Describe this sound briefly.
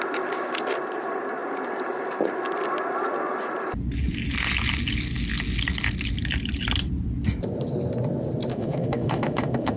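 Clear plastic packet crinkling as white granules are shaken out of it into a plastic dish, with a string of small crackles and ticks.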